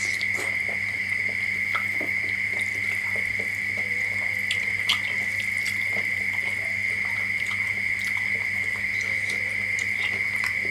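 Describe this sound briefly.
Close-miked eating: scattered wet clicks and smacks of chewing mushrooms and rice noodles, over a constant high-pitched whine and a low hum.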